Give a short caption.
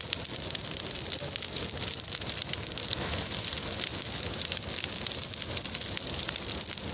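Bonfire of dry twigs and branches burning, a steady hiss dotted with many small crackles and pops.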